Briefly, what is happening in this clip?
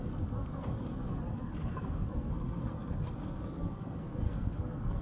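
Rumbling wind and water noise on an open boat deck.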